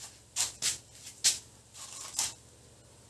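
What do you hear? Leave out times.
Scissors snipping through the nylon monofilament mesh of a trammel net.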